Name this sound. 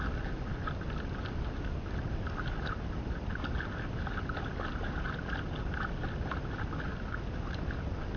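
water splashing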